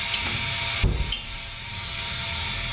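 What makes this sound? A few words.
hiss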